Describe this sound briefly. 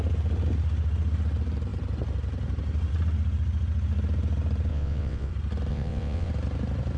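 Suzuki King Quad 750 ATV engine running steadily under load as the quad wades through deep mud and water.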